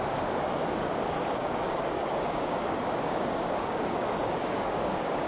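Steady rushing of a shallow, fast river running over stones and small rapids.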